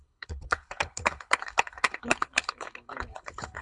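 Brief applause from a small audience: separate hand claps in an irregular patter, starting about half a second in and fading near the end.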